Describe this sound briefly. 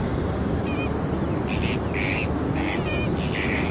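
A flock of flamingos calling: many short honking calls in quick succession, over a steady low background rumble.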